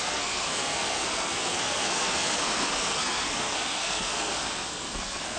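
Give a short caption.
Small sea waves breaking and washing up on a sandy shore. The steady hiss of surf swells and eases in slow waves.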